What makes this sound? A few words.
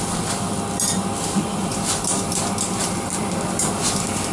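frying onions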